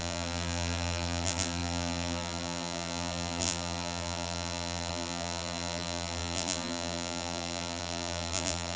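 Computer mouse clicking while working in CAD software: short sharp clicks, mostly in quick pairs, a few seconds apart, over a steady hum.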